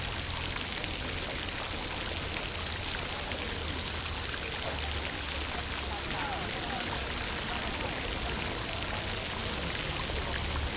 Perugia, Italia - fountain in piazza italia